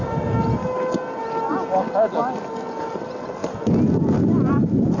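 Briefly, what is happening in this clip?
Wind buffeting the microphone in gusts, with children's shouts from the game across the field.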